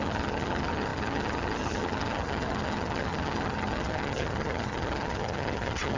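Forklift engine running steadily while its mast lifts a combine's grain tank; a steady tone in the running sound drops out about four seconds in.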